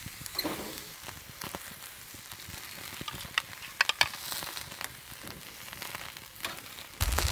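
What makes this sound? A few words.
sizzling vegetables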